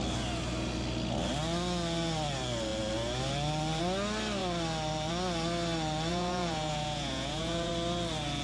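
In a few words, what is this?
chainsaw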